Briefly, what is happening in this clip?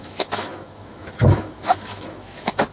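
Handling sounds from fitting adhesive pads to a wooden knife stand.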